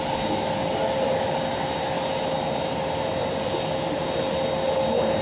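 Steady whir of a small electric blower motor, a constant rushing noise with a steady whine.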